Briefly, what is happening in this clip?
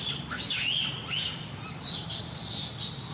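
Baby monkey crying.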